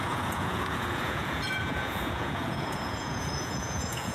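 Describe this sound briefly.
Melbourne B-class tram rolling in and slowing to a stop, over steady street traffic noise.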